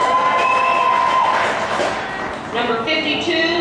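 Stadium public-address announcer reading out player names, the voice echoing over the field. At the start, between names, there is a noisy spell with a steady whistle-like tone held for about a second and a half; the voice resumes near the end.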